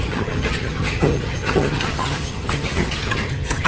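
A picture book's paper page being turned by hand: soft rustling and handling of the page, with a sharper flap as it settles near the end, over a faint steady hum.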